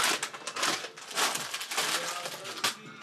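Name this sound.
snack packet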